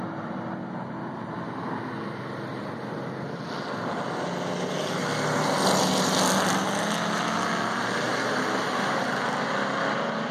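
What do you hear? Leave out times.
A pack of dirt-track stock cars running laps together, several engines sounding at once as they go around the oval.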